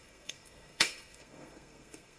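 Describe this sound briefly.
Plastic adapter clicking off the mount of an AERO Avenger wiper blade as it is pulled free.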